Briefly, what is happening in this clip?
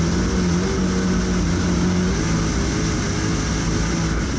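Street stock dirt-track race car's engine heard loud from inside the cockpit under racing, its pitch rising and falling repeatedly as the driver gets on and off the throttle through the turns.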